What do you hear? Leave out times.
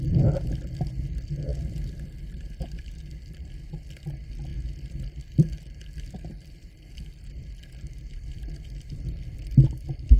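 Muffled underwater sound through a camera's waterproof housing.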